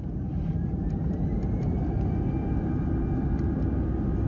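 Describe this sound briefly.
Airbus A319 jet engines spooling up to takeoff thrust, heard from inside the cabin.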